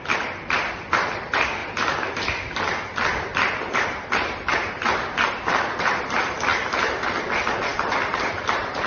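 A group of women clapping their hands in unison in a steady rhythm, about two and a half claps a second, each clap ringing briefly in a large hall.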